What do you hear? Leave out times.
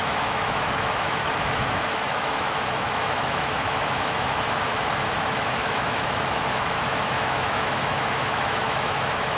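Claas Lexion 760 tracked combine harvester cutting and threshing wheat, its engine and machinery running in a steady drone.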